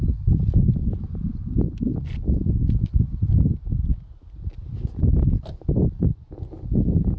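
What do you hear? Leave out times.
Wind buffeting and handling noise on a camera microphone.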